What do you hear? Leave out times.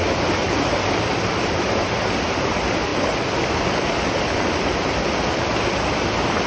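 River water rushing steadily over rocks.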